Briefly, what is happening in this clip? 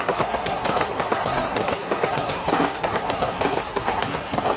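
WAM-4 electric locomotive sounding two horn blasts.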